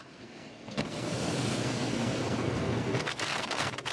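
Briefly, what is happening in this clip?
Plastic food packaging rustling and crinkling in the hand: a few sharp crackles early on.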